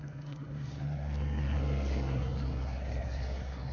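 A motor vehicle passing on the road: a low engine hum with tyre and road rush swells to its loudest about two seconds in and then eases off, its pitch dropping slightly as it goes by.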